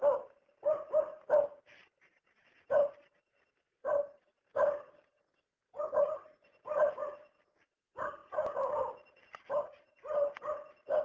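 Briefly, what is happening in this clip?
A dog barking over and over, in quick runs of several sharp barks with short pauses between them.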